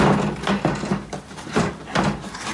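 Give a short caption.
Irregular plastic clicks, knocks and scrapes of a VW Mk5 Jetta headlight assembly being worked loose by hand and pulled out of its mounting.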